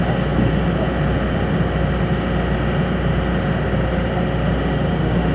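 Steady outdoor background noise with a low hum and a faint steady tone; no distinct sound stands out.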